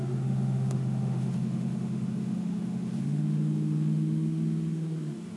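A low engine hum with a steady pitch that shifts about three seconds in and stops about half a second before the end.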